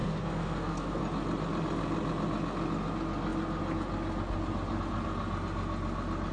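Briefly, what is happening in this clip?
2006 New Holland TM175 tractor's six-cylinder diesel engine running at a steady idle.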